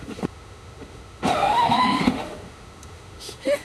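Children's battery-powered John Deere Gator ride-on toy driving off across the grass, its electric motor and gears whining, loudest for about a second partway through.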